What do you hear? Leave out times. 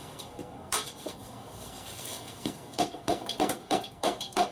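Mallet knocking on a VW Passat gearbox casing to loosen an end plate.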